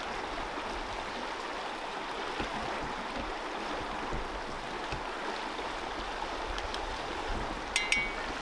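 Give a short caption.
Steady rush of a shallow river running over rocky rapids, with low rumbles of wind on the microphone now and then.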